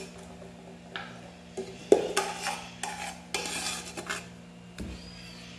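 A metal spoon scraping and knocking against a metal baking tray while spreading mashed potato. The loudest knock comes about two seconds in, a stretch of scraping follows, and there is a dull thump near the end.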